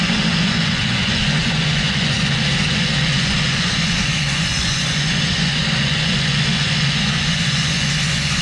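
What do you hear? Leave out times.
Echo two-stroke string trimmer running at high throttle, its line cutting through overgrown grass and leaves along a sidewalk edge. The engine note is steady.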